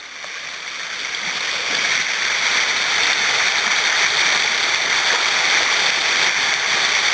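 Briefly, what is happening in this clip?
Rushing whitewater of a small creek wave and rapid, a steady loud hiss.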